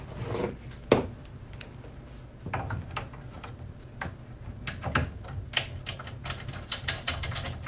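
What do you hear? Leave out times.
Cables being plugged into the back of a disk drive by hand: scattered faint clicks, taps and rustles of connectors and cords, coming in irregular clusters.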